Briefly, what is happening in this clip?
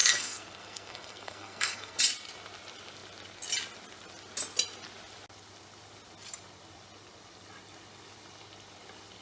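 Murukku deep-frying in a pot of hot oil: a steady sizzle.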